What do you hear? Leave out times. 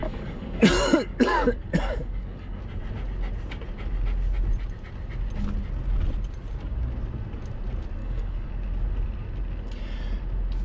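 Toyota Tacoma pickup crawling slowly over a rocky trail.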